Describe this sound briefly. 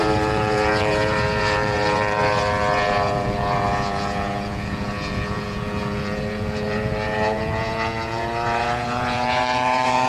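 Engine and propeller of a quarter-scale radio-controlled P-51 Mustang model in flight.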